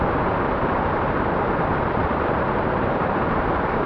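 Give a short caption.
Steady rush of airflow and the electric motor and propeller of a Volantex Ranger RC plane, picked up by its onboard camera's microphone.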